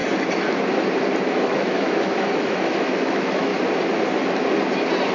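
Steady cabin noise of a Boeing 767-300 taxiing, heard from a seat over the wing: a constant low rumble of the jet engines at taxi power.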